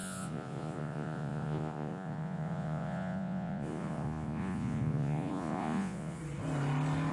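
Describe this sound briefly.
Historic rally car engines revving hard at a stage start line.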